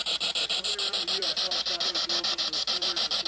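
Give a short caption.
Spirit box radio sweeping through stations.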